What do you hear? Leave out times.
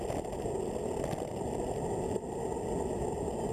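Wind rushing over the microphone of a handlebar-mounted camera on a road bike descending at speed, with tyre noise on tarmac mixed in: a loud, steady, muffled rush.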